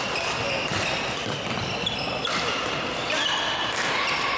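Badminton rally: rackets sharply striking the shuttlecock several times, with shoes squeaking on the court floor and background chatter echoing in a large gym hall.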